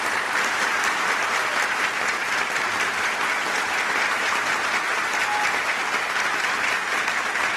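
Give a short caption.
Audience applauding.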